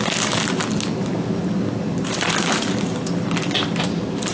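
Clear plastic packaging crinkling and crackling as it is handled, in short irregular crackles.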